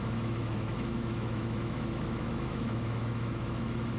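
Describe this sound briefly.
Cub Cadet XT1 ST54 riding lawn mower running steadily, its engine hum and blades working through tall, thick grass and weeds.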